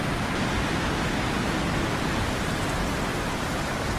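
Steady wind noise on the microphone: an even hiss over a low, uneven rumble.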